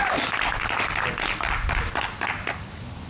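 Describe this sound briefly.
Small audience clapping by hand.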